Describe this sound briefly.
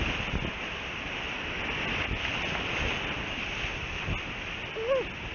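River whitewater rushing around a kayak running rapids, with wind buffeting the action camera's microphone in low gusts.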